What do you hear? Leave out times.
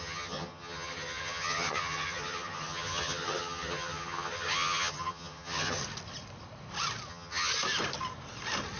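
Traxxas TRX-4 RC crawler's electric motor and geared drivetrain whining in repeated bursts as it is throttled over rocks. The pitch rises and falls with each burst.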